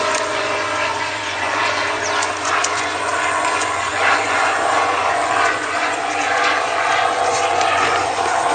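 A steady low hum, like a motor running, under a broad shifting outdoor noise with a few faint clicks.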